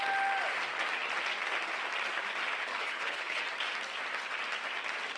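Theatre audience applauding steadily at the end of a dance performance, with one brief cheer near the start.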